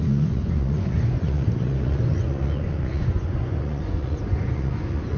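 Steady low engine hum.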